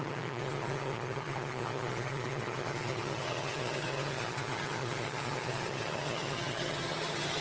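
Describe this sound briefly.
BMW 335i's N54 twin-turbo 3.0-litre straight-six running on a dynamometer.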